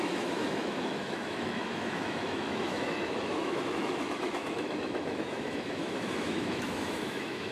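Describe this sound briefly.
Florida East Coast Railway freight cars (flatcars, tank cars and covered hoppers) rolling steadily past through a grade crossing, a continuous loud rumble of wheels on rail.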